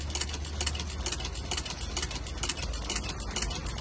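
Long-arm shoe-repair sewing machine stitching, its needle clicking rapidly and evenly at about six or seven stitches a second over a steady low hum.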